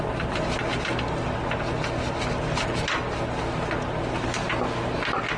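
Open-end wrench clicking and scraping on the 12 mm bolts of a Honda 3.5L V6's hydraulic timing-belt tensioner as they are turned out, the bolts free of any torque: a run of light metal clicks, with a few sharper ones in the second half, over a steady low hum.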